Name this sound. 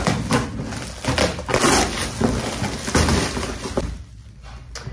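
plastic wrap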